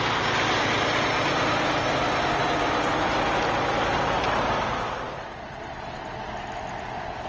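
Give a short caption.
Diesel engines of long-nose Peterbilt semi tractors running as the trucks roll slowly past.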